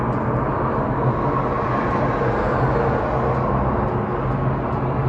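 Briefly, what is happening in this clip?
Steady low hum and rumble inside a moving cable-car gondola cabin as it rides along the line, with a constant low drone and no separate knocks or clanks.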